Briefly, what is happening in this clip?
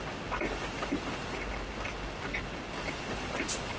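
Close-miked chewing and biting of a McDonald's burger: many small wet, sticky mouth clicks.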